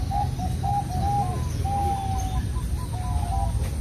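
Zebra doves (perkutut) cooing: a quick run of short cooing notes, then a couple of longer drawn-out coos, over a low steady rumble.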